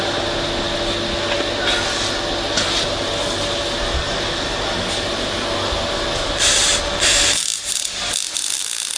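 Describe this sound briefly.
A steady fan-like hum with a hiss and two faint steady tones, with small knocks of the steel branch and level being handled.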